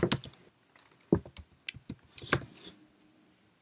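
Typing on a computer keyboard: a quick run of keystrokes at first, then a few scattered keystrokes that stop before the end.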